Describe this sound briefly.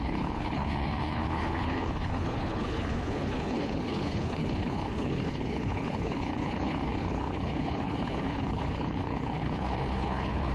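IAME KA100 single-cylinder 100cc two-stroke kart engine heard onboard at racing speed, its pitch rising and falling again and again as the kart accelerates down the straights and lifts for the corners.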